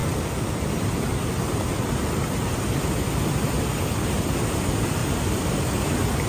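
White-water rapids of the Neelum River rushing over rocks: a loud, steady rush of water.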